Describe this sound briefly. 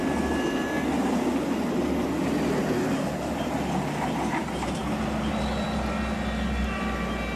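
A train running.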